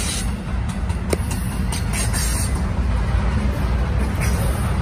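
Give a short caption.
Double-stack container freight train rolling past with a steady low rumble of wheels on rail.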